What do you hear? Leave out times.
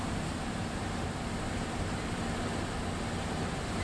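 John Deere S780 combine harvester running, a steady, unchanging drone of diesel engine and machinery.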